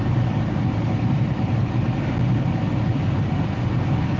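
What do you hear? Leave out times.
Steady low mechanical drone with a few faint steady hum tones above it, unchanging throughout.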